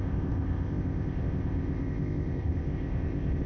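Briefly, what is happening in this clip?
Airbus A321's CFM56 turbofan engines at climb thrust just after takeoff, heard from inside the cabin over the wing. It is a loud, steady drone with a strong held low hum and a fainter high whine.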